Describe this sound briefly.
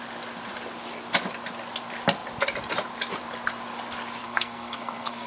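Great Dane puppy chewing raw chicken backs.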